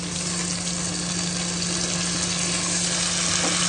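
Hot oil sizzling in an aluminium pot as chopped onions go in to fry, growing slightly louder, with a steady low hum underneath.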